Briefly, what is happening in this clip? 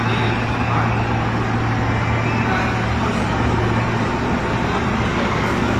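Helicopter flying low overhead, its rotor and engines making a loud, steady drone with a constant low hum underneath.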